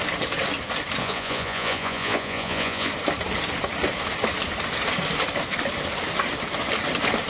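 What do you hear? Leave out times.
Hailstorm: hail and heavy rain pelting down in a dense, steady patter of many small impacts.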